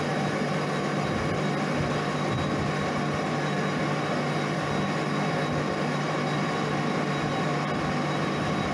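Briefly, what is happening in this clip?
Homemade metal lathe switched on with a click.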